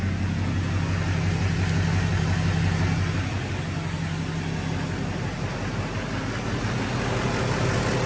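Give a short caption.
Straight-piped LBZ Duramax 6.6-litre turbo-diesel V8 in a 2007 Chevrolet Silverado 2500HD idling steadily, just after its first start on a freshly installed and bled AirDog lift pump. It runs evenly and sounds healthy.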